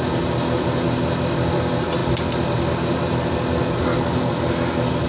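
Steady hum of a space heater running, with two light metal clicks close together about two and a half seconds in as the loosened housing on the snow blower's auger shaft is turned by hand.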